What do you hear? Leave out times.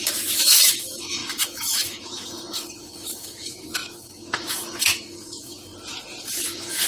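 Dry lasagna sheets being handled and laid into a glass baking dish: a few short, faint rustling and scraping sounds, with quiet gaps between them.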